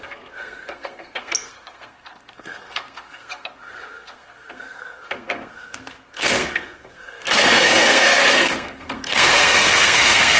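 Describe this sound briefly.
Small metal clinks and knocks of a bolt being fitted by hand through a trailing-arm mounting bracket.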